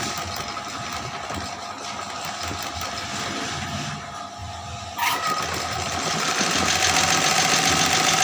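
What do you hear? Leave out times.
Industrial sewing machine darning a tear in cloth. The motor hums steadily.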